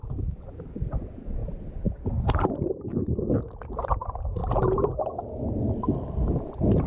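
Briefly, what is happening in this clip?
Sea water moving around a submerged camera.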